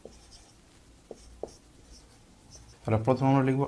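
Felt-tip marker writing numbers on a whiteboard: faint scratching strokes with a few light taps of the tip.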